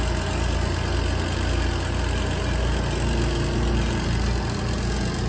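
ZENY mini twin-tub washer's spin dryer running at speed, a steady low motor hum with a whirring drum, spinning the water out of the laundry.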